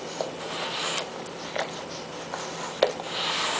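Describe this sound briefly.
English bulldog snuffling and mouthing a broccoli floret pressed against a wall: breathy snorts with short snaps and clicks of its teeth on the broccoli.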